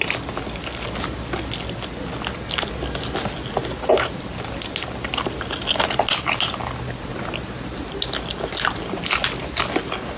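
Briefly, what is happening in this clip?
Close-up eating sounds of braised chicken pieces being bitten, chewed and pulled apart by hand.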